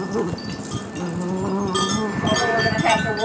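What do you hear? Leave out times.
Wind chimes ringing with long held tones.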